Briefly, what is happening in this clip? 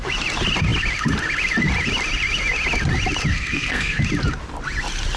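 Water slapping against the plastic kayak hull in irregular low knocks.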